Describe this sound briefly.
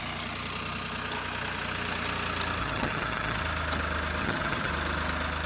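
New Holland tractor's diesel engine running steadily while hauling two trailers heavily loaded with sugarcane, slowly growing louder as it comes closer.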